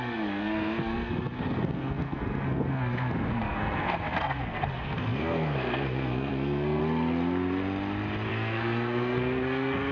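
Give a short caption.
Rally car engines revving hard. The pitch climbs, drops back at each gear change or lift, and climbs again, over and over.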